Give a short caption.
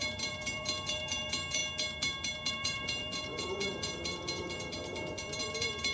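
Railroad crossing bell ringing in rapid, even strikes while the crossing gates come down.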